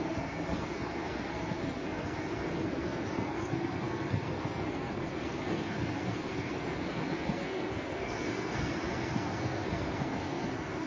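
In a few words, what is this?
electric train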